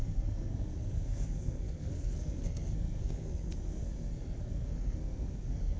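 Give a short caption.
Steady low rumble of a car's engine and tyres heard from inside the cabin while driving slowly on a snow-covered road.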